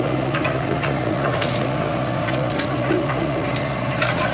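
Hydraulic excavator's diesel engine running at a steady idle, a continuous low hum, with scattered light clicks over it.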